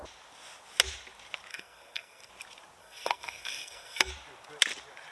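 Wood being chopped: about five sharp, irregularly spaced strikes, with lighter knocks and snaps of wood between them.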